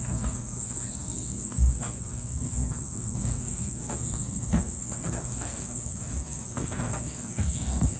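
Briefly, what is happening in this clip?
A steady, high-pitched insect chorus trilling without a break, with a few faint clicks and knocks scattered through it.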